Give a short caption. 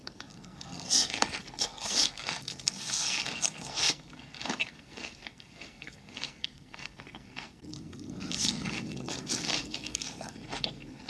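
Close-up crunching and chewing as a person bites into a crispy fried chicken tender dipped in ranch dressing.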